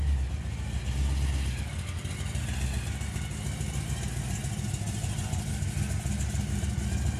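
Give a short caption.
1958 DeSoto Fireflite's V8 engine running, heard from behind at the exhaust.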